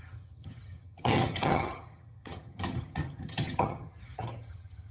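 A quick, irregular run of clicks and taps from small plastic makeup items being handled. Two louder knocks come about one and a half seconds in, then lighter clicks fade out.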